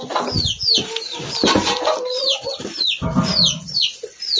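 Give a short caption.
Small birds chirping rapidly and without pause, over the rustling and munching of Barbari goats feeding on hay at a trough.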